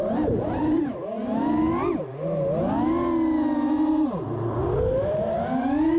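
FPV quadcopter's four Hurricane 2207 2500kv brushless motors on 5-inch props whining in hard freestyle flight, the pitch climbing, holding high and dropping sharply over and over as the throttle is punched and chopped.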